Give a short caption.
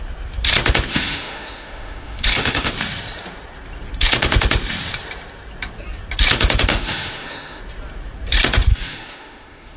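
Tripod-mounted spade-grip heavy machine gun firing.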